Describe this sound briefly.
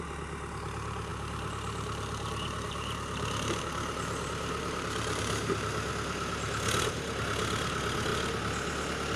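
Iseki 7020A tractor's diesel engine running steadily while it pulls a disc plow through the soil, growing a little louder as it goes, with a few sharp knocks from the disc gangs.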